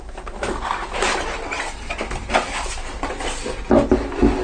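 Cardboard motherboard box being opened by hand: the lid scrapes and slides for a few seconds, then two knocks about half a second apart near the end as the lid comes open.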